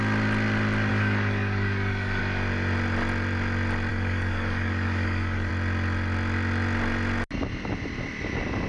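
Honda CRF250 Rally's single-cylinder engine running steadily at cruising speed, its pitch easing down slightly. Near the end it cuts off abruptly to rougher engine sound buffeted by wind on the microphone.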